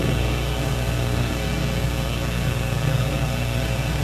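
Steady electrical mains hum with a faint hiss beneath it, in a pause between spoken sentences.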